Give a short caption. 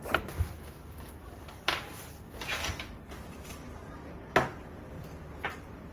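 Handling a canvas tote bag on a table.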